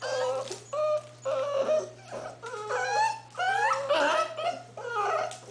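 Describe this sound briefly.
English Bull Terrier puppies whimpering and yipping, many short whines in quick succession.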